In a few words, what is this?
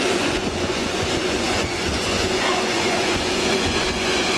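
freight train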